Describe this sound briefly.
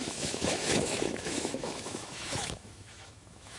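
Fabric rustling and rubbing as a rain jacket and a fleece are stuffed into a backpack's nylon cargo compartment.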